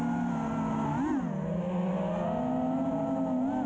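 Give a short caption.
Brushless motors and propellers of a 5-inch FPV freestyle quadcopter whining, heard from the camera on board: several close tones that hold steady.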